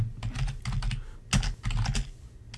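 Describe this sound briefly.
Typing on a computer keyboard: a quick, uneven run of keystrokes entering a short phrase.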